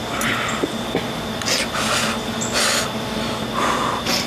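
A person eating from a plate with a fork, breathing in short noisy puffs about a second apart.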